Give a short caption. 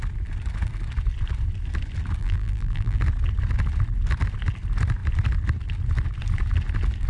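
Wind rumbling on the microphone while riding a bicycle along a gravel trail, with the tyres crunching and many small clicks and rattles from bumps over the stones.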